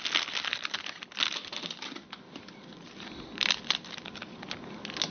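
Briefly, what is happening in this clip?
Clear plastic wrapper of a chicken onigirazu crinkling and tearing as it is pulled open by hand.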